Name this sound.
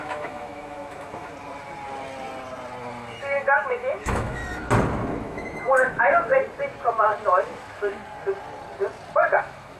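model car engine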